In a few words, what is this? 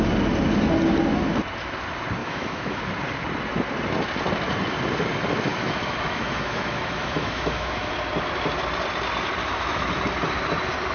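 diesel locomotive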